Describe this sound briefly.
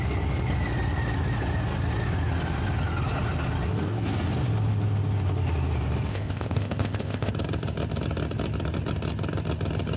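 Supercharged big-block Chevy drag engine (ProLine 481X with an F3 ProCharger) in a Pro Mod Camaro, revved up and dropped back several times during the burnout and staging.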